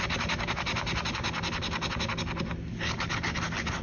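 The coating of a scratch-off lottery ticket being scraped away in rapid back-and-forth strokes, about eight to ten a second, with a short break near three seconds in.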